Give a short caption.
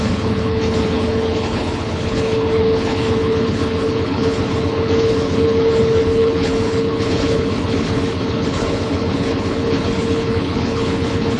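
Cab sound of a GE GEU-40 diesel-electric locomotive running at speed: a steady engine drone with wheels clicking over the rail joints.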